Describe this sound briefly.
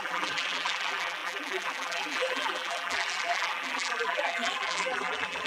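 Indistinct, overlapping chatter of spectators in an ice rink, at a steady level.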